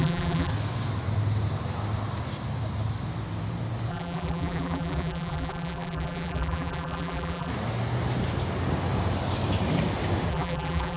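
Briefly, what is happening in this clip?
Steady road traffic on a busy street, vehicles running and passing.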